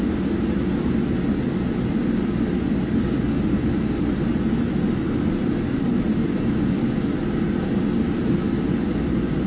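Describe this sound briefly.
Metrolink commuter train running steadily along the track, heard from inside the passenger car as an even low rumble of wheels and motion.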